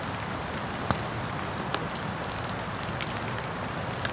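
Small wood campfire crackling, with scattered sharp pops, the loudest about half a second in, over a steady hiss.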